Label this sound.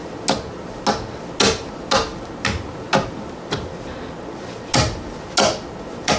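slime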